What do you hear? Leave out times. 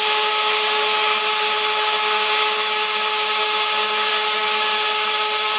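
ShopBot CNC router's variable-speed router spinning a 1/8-inch carbide end mill as it mills a shallow inset into steel plate: a loud, steady, high whine over a grinding cutting noise.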